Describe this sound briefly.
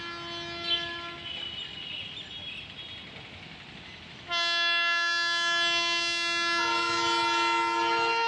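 Tejas Express locomotive horn.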